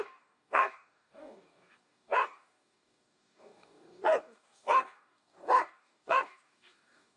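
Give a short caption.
Dogs barking aggressively at a fence.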